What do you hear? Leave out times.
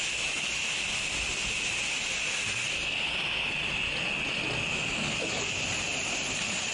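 Pressure washer spraying water.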